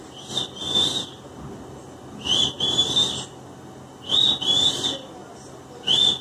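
Alexandrine parakeet whistling: four short two-note whistles, each about a second long, coming about every two seconds.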